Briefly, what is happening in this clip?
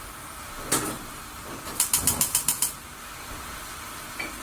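A gas hob's burner being lit.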